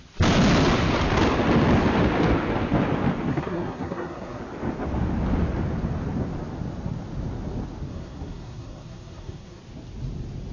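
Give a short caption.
Thunder.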